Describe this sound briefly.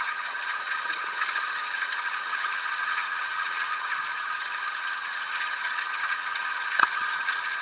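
Underwater ambience heard through a camera housing: a steady hiss with scattered sharp clicks and crackles.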